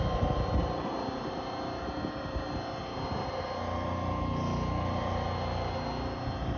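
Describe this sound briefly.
Milwaukee Fuel cordless polisher running with a foam pad against an aluminum truck wheel.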